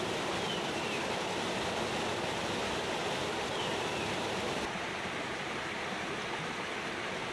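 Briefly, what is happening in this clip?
Flowing stream water rushing steadily.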